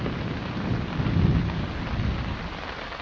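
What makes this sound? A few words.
thunderstorm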